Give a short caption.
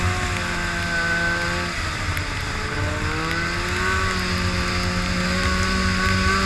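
Arctic Cat Firecat F6 snowmobile's two-stroke twin engine running under way.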